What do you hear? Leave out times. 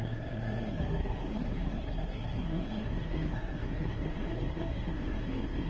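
Écureuil helicopter in flight, heard from inside the cabin: a steady low drone of rotor and engine with an even whine on top, unchanging throughout.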